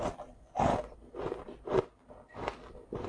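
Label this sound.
chewing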